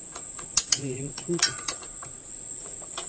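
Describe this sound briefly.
Insects (crickets) keep up a steady high-pitched buzz.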